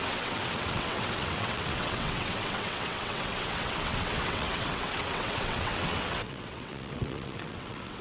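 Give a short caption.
Thunder rumbling continuously over steady rain.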